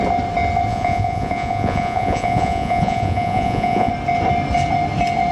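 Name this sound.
train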